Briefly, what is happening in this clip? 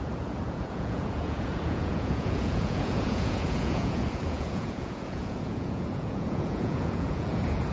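Ocean surf washing against rocks, a steady rushing wash of water, with wind buffeting the microphone.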